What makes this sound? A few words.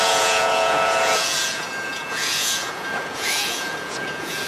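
steam whistle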